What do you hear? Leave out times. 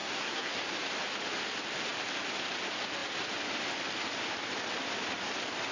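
Fast, muddy flash-flood water rushing and churning in standing waves, a steady loud wash of noise.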